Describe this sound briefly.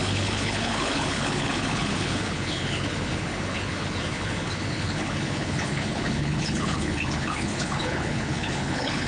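Water sloshing and dripping in a metal basin as hands scrub and lift a slab of raw pork skin.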